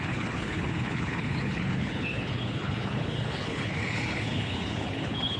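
Congested road traffic of trucks and auto-rickshaws, their engines running in a steady, dense rumble, with a horn sounding briefly near the end.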